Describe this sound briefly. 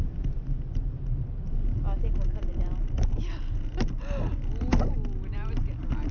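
Wind buffeting a camera microphone high on a parasail, a steady low rumble with faint voices through it now and then.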